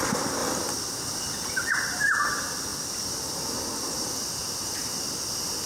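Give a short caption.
Forest insects drone steadily and high.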